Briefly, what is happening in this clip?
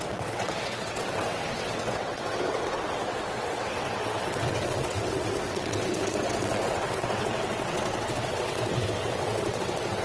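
HO-scale model train, a Fleischmann class 39 steam locomotive pulling its coaches, running along the track with a steady rattle of wheels on rails.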